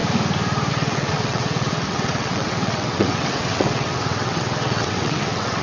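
A steady low mechanical hum with a fast flutter, with two faint knocks about two and a half and three and a half seconds in.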